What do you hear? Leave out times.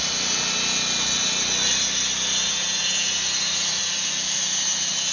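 Wood-Mizer LT40 portable band sawmill running steadily, its engine under load as the band blade saws a log into boards.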